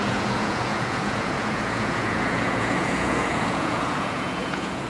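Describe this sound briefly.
A road vehicle passing close by.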